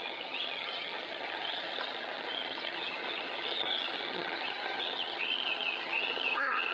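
Small birds chirping and twittering over a steady outdoor hiss. Near the end a single louder call cuts in.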